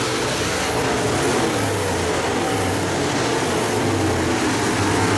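Several dirt modified race cars' V8 engines running hard together in a loud, steady mix, their pitches wavering up and down as the cars circle the track.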